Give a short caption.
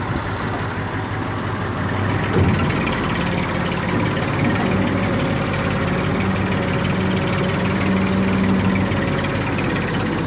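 Diesel tractor engine running steadily under load.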